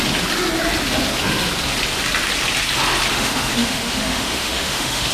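Water from a hose spraying onto piglets and the wet concrete floor of their pen: a steady hissing patter like rain on a surface.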